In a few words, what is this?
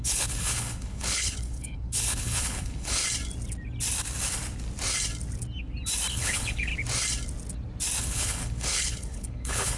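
sand pouring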